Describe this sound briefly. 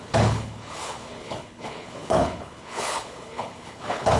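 Thumps and slaps of a body, hands and bare feet landing on a floor mat during a Brazilian jiu-jitsu hip switch drill.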